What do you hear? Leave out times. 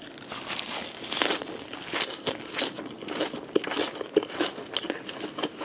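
Close-miked eating of a lettuce wrap filled with grilled tilapia.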